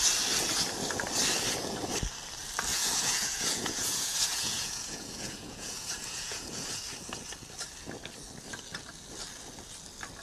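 Chicken masala sizzling and frying in a steel pot on a small camping gas stove, stirred with a spoon that clicks against the pot now and then. The sizzle is loudest in the first half and softer later.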